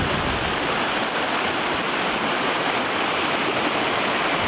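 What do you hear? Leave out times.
Swollen, muddy creek in flood, rushing over stones and broken concrete: a steady, loud rush of water.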